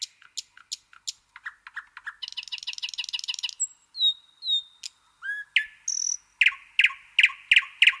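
Songbirds singing: quick chirps, a fast buzzy trill, clear whistled notes, and a run of loud repeated notes near the end.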